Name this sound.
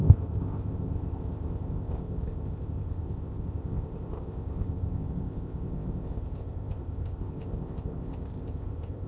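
truck engine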